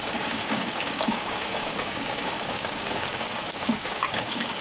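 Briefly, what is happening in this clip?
Steady rain falling at night during a thunderstorm spell: an even hiss with many small, scattered drop ticks.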